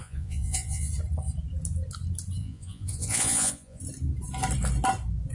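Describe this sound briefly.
Eating flatbread off an enamel plate: quiet handling and chewing sounds.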